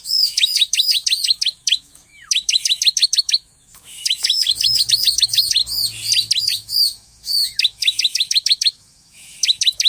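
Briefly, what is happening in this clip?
Bar-winged prinia (ciblek) singing.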